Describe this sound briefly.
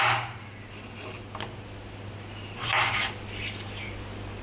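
A steel chef's knife cutting through tomatoes and knocking on a wooden cutting board.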